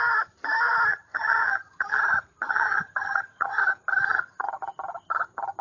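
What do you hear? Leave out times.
White-breasted waterhen calling.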